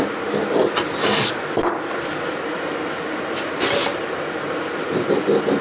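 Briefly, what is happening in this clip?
A steel scriber scratching layout lines into marking blue on a metal bar, in short faint strokes, with the light scrape of a steel rule on the bar.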